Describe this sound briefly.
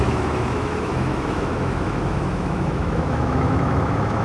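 A vintage bus engine running, with road and traffic noise.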